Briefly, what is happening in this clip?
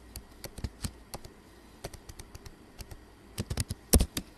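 Typing on a computer keyboard: scattered single keystrokes.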